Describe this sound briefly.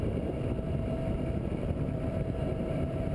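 Rotax 503 two-cylinder two-stroke engine of a microlight trike running steadily in flight, its drone mixed with dense wind noise.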